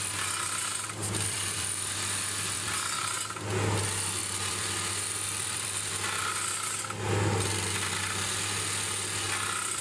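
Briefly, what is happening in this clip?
SOOSAN STD14E top-hammer drill rig drilling rock: the TD45 hydraulic rock drill (drifter) hammering steadily over the rig's running engine.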